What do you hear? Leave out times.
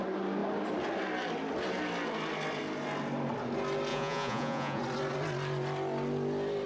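NASCAR Next Gen Chevrolet Camaro ZL1 race car's pushrod V8 engine at racing speed, its pitch climbing as it pulls through the gears and falling as it backs off, loud as the car passes close.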